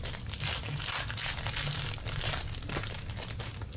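Foil trading-card pack wrapper being torn open and crinkled by hand, a run of irregular crackling rustles.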